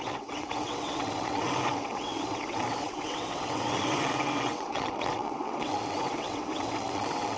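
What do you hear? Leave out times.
Electric radio-controlled car running hard, its motor whining and gliding up and down in pitch with the throttle over a steady gear and drivetrain whir.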